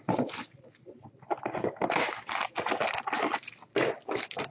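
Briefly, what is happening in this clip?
Plastic shrink-wrap crinkling and tearing in irregular bursts as sealed trading-card boxes are unwrapped and handled.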